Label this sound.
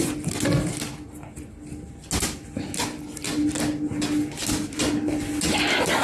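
animal claws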